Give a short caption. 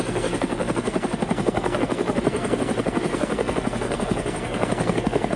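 Helicopter rotor running steadily: a fast, even chopping over a constant engine hum.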